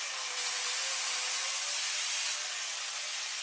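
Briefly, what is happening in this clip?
Angle grinder grinding a weld bead flush on a steel plate, a steady grinding whine.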